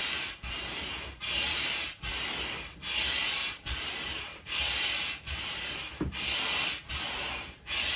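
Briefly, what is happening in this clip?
Yellow hand air pump being worked steadily, each stroke a hiss of air rushing through the hose into a vinyl inflatable dinosaur sprinkler.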